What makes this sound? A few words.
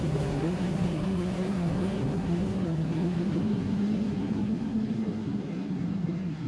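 sprintcar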